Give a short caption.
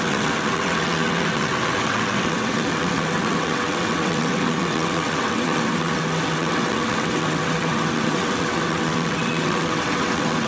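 Electric motor-driven flour mill (atta chakki) running steadily while grinding grain, giving a loud, even hum and whir with no change.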